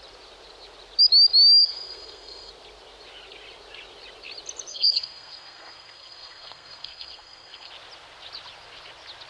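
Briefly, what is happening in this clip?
Birds chirping.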